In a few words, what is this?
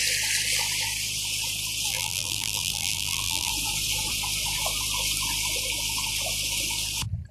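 boat wake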